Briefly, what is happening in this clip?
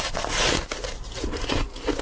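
Biting and chewing a coloured, moulded ice block close to a clip-on microphone: a dense, continuous run of crisp crunches and crackles as the ice breaks between the teeth.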